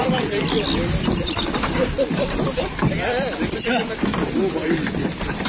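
Voices of several people talking and calling out at a moderate level, none of the words clear.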